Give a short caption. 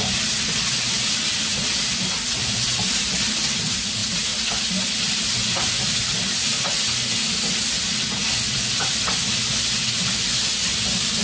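Diced meat and onion sizzling in a nonstick wok while a spatula stirs and scrapes them, with small clicks of the spatula on the pan.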